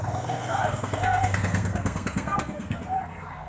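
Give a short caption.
Roadside traffic.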